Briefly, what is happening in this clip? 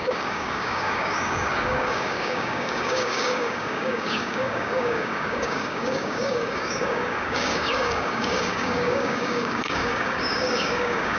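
Brown laying hens murmuring softly in a low, wavering, drawn-out croon as they forage.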